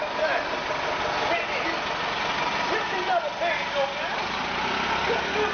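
Diesel engine of a New Flyer D60HF articulated city bus running as the bus moves off and pulls away, under steady street noise. A voice is talking over it.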